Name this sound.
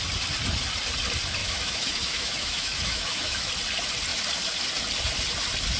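stream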